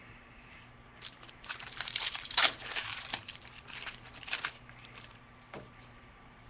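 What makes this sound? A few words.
card pack wrapper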